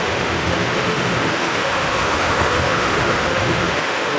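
Model railroad freight cars rolling past on the track: a steady rolling hiss from the metal wheels on the rails, with a steady low hum underneath.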